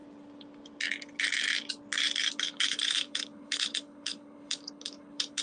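Small beads being poured into a container: a dense rattling clatter starting about half a second in and lasting a couple of seconds, then thinning to a scatter of single clicks as the last beads drop.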